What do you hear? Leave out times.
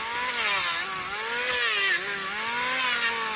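Handheld electric planer shaving the thick, overgrown sole horn of a mule's hoof: the motor's pitch drops each time the blade bites into the hoof and climbs back between passes, over and over.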